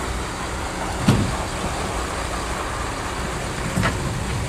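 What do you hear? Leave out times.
Diesel engines of a Cat crawler dozer and a semi truck working under load as the dozer tows the truck uphill on a strap.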